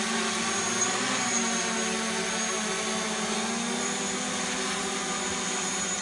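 Two small quadcopter drones, a DJI Mavic and a DJI Spark, hovering: their motors and propellers give a steady multi-tone buzzing whine with a high whistle on top. The lower tones drift slightly in pitch as the drones hold position.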